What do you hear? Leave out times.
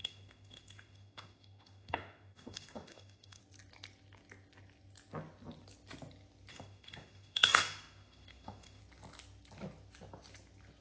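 Dachshund chewing a raw duck leg.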